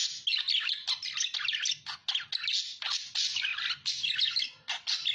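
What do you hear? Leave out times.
Budgerigars chattering and warbling in fast, busy runs of chirps and squawks, played as a lure or tutor recording.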